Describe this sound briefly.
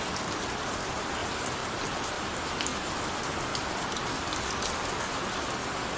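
Heavy rain falling steadily: a dense, even hiss sprinkled with many small drop ticks.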